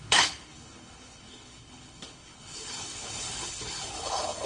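Lechon liver sauce bubbling at a boil in a metal wok, with one sharp clank about a third of a second in. From about three seconds in, a ladle stirs and scrapes through the liquid.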